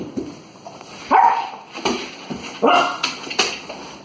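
Small dog barking in short, sharp bursts while it plays with a rope toy: a loud bark about one and a half seconds in, then another loud one and a softer one near the end, with small scuffling sounds between.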